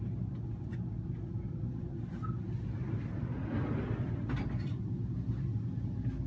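Steady low mechanical hum inside a boat cabin, with a brief rustle about three and a half seconds in and a couple of sharp clicks about a second later.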